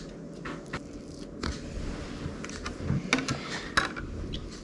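Scattered light taps, clicks and scrapes of a flat scraper cutting down through a slab of chocolate brownie and knocking on a bamboo cutting board, with a few louder taps in the second half.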